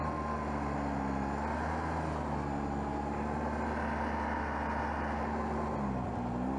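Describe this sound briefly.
2002 Polaris Sportsman 700 ATV engine running while plowing snow with its front plow.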